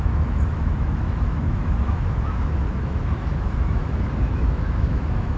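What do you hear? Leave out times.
Lakeside outdoor ambience: a steady low rumble, with a few faint, brief bird calls above it.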